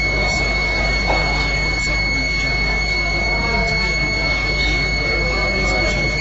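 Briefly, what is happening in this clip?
Electrical noise on the commentary audio line: a faint, steady high-pitched whine of two constant tones over hiss and a low mains hum, with a few faint ticks.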